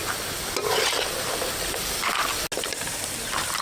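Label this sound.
wok stirring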